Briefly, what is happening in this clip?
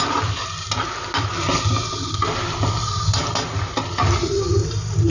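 Chopped onions sizzling in hot oil in a kadhai as a spatula stirs them, with several sharp clicks and scrapes of the spatula against the pan.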